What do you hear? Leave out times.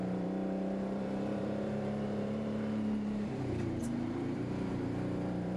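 12V71 Detroit Diesel V12 two-stroke engine pulling a 1973 Kenworth W-923, heard from inside the cab. The engine note climbs steadily.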